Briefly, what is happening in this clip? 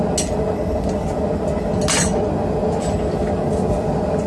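Hammer striking a hand-forged slot punch held in tongs, driving it into a hot steel workpiece on a steel block.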